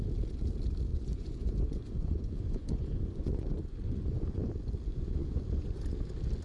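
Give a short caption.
Wind buffeting the microphone of a camera riding on a mountain bike descending a dirt fire road, a steady low rumble mixed with tyre noise, with a few faint knocks as the bike goes over bumps.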